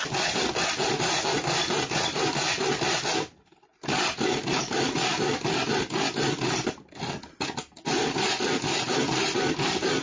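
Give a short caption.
A hand file rasping back and forth along the cut edge of a square opening in thin 1 mm aluminium sheet, stroke after stroke, with two short pauses.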